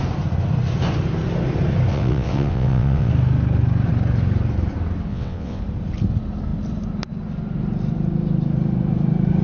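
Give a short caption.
A motor engine running steadily nearby, its hum swelling and easing off, with a few sharp clicks.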